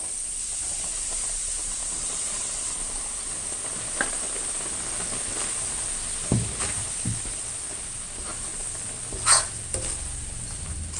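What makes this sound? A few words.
frying flour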